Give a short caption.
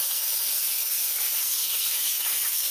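CNC plasma cutter's torch cutting through sheet metal: a steady hiss of the arc and its air, with a short crackle now and then.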